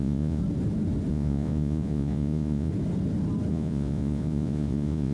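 Steady cabin noise inside a Boeing 737-300 on approach with flaps extended: the even drone of its CFM56-3 turbofan engines mixed with rushing airflow, deep and unbroken.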